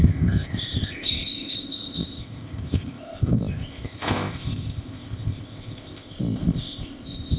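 Songbirds singing in the garden: phrases of quick repeated high notes, with a low irregular rumble underneath and one sharp click about halfway through.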